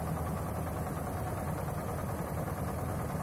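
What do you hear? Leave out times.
Kirloshkar single-cylinder diesel engine running steadily, driving a small mini thresher as bundles of straw are fed into its drum.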